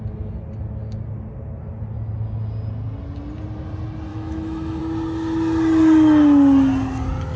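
Seagull Sport Cruiser RC model airplane making a pass: its motor and propeller note grows louder, peaks near the end, and the pitch drops as it goes by.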